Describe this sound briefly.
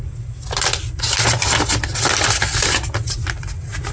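Paper and cardstock pages and photo cards of a handmade junk journal rustling and flapping as they are flipped and turned by hand.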